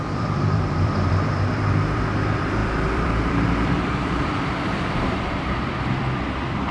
Panorama sonoro: cigarras em árvores no Calçadão e em uma praça próxima cantavam, veículos transitavam por uma rua transversal ao Calçadão e pedestres circulavam pelo local. Um chafariz funcionava e a água circulava por ele.
Sound panorama: cicadas in trees on the boardwalk and in a nearby square sang, vehicles crossed a street cross the boardwalk and pedestrians circulated around the place. a fountain worked and water flowed through it.